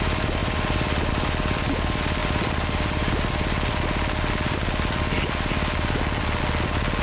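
Piper PA-28's piston engine and propeller running steadily, heard inside the cockpit as a fast, even throb.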